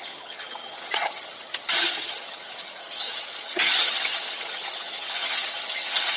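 Four sharp chopping strikes at uneven intervals, the third and fourth the loudest and heaviest.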